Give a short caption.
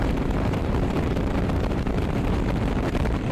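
Harley-Davidson Sportster Iron 883's air-cooled V-twin running at a steady highway cruise, heard from the saddle, with heavy wind rushing over the microphone.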